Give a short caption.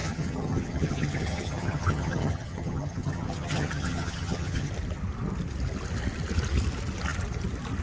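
Wind buffeting the microphone in a steady low rumble, with small waves lapping and splashing against the shoreline rocks now and then.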